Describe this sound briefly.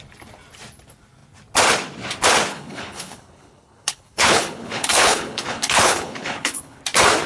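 Semi-automatic AR-15-style carbine fired in slow, single aimed shots.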